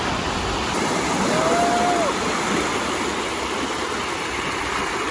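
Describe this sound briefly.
Small sea waves breaking and washing up the sand in a steady hiss of surf.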